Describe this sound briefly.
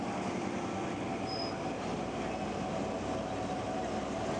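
Passenger train rolling slowly past behind a VR Dr16 diesel locomotive.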